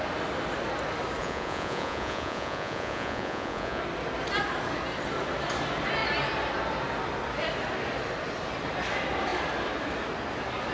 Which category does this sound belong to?
Soundscapes > Indoors